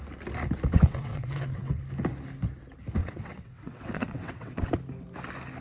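Cardboard box flaps being pulled open and crumpled brown packing paper crinkling and rustling as it is lifted out of the box, in irregular crackles and scrapes.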